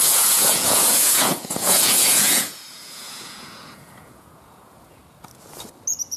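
Black-powder firework rocket motor on a model airplane burning with a loud hiss in three surges for about three seconds, then dying away. The model does not take off.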